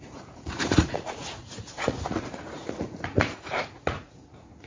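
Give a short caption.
Cardboard box scraping, rustling and knocking as a kitten paws at it and squeezes into it.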